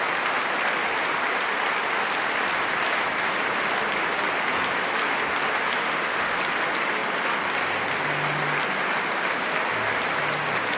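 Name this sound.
applause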